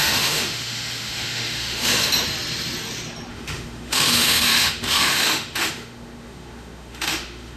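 A power tool run in short bursts of under a second each, the longest about four seconds in, over a steady low garage hum.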